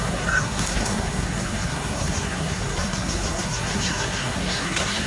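Outdoor ambience: a steady low rumble with a few short high bird-like chirps, and a rapid high trill of about nine ticks a second lasting about a second, starting about three seconds in.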